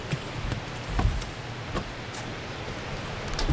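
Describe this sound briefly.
Wind buffeting the microphone as a steady rushing noise with a low rumble.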